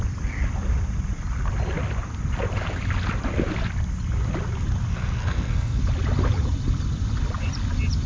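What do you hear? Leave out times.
Whopper Plopper topwater lure being reeled in across the river surface, its spinning tail plopping and churning the water in irregular bursts, over a steady low rumble.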